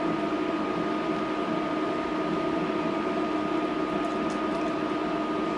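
A steady machine hum, such as a fan or motor, with several constant tones. It holds unchanged, and any whisking is buried beneath it.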